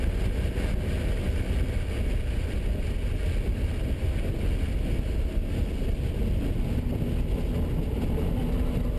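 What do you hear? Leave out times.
Car engine running hard at track speed, heard from inside the cabin over a heavy low rumble of road and wind noise. Its note climbs slowly through long pulls and drops back a few times at the gear changes.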